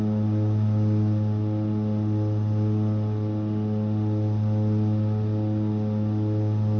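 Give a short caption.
Cabin drone of a de Havilland Canada DHC-6-300 Twin Otter's two Pratt & Whitney PT6A turboprops in the climb: a loud, steady low propeller hum.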